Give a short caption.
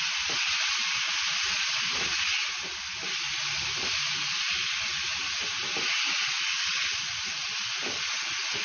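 Food sizzling and crackling in hot oil in a frying pan, a dense steady hiss.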